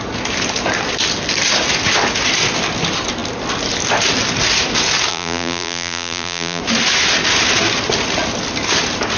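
Thin plastic release film crinkling and rustling in irregular crackles as it is stretched by hand over a plaster cast.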